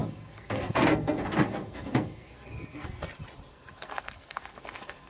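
Clunks and scraping as something is handled and lifted out of an empty metal under-floor box. Several knocks come in the first two seconds, then quieter rattling.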